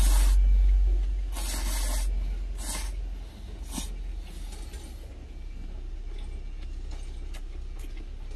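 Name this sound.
slurping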